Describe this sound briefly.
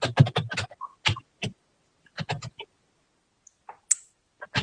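Typing on a computer keyboard.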